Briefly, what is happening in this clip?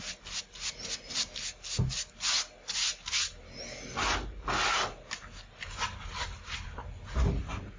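Flat paintbrush scrubbing gesso onto the edges of a stretched canvas.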